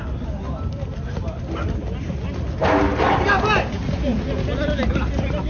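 Voices of players and onlookers at a rugby match shouting and calling, the loudest a high shout about two and a half seconds in.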